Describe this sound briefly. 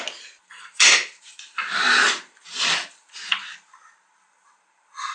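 A rusty tobacco cutter on its weathered wooden board is being handled and shifted across a wooden tabletop, making a series of wooden knocks and scrapes.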